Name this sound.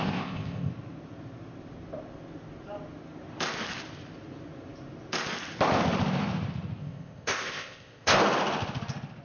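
pistol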